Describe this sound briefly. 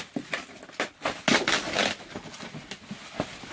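A cardboard shipping box being handled and opened by hand: irregular rustling, crackling and knocks.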